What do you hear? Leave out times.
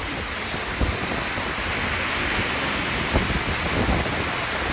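Small waves washing onto a sandy beach, with gusts of wind buffeting the microphone as a low, uneven rumble.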